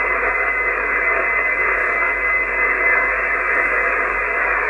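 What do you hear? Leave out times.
Steady hiss and static from an Icom IC-751 HF transceiver's receiver, tuned to an open 6516 kHz channel with no station transmitting. The noise is confined to the narrow voice band, with a faint steady whistle running through it.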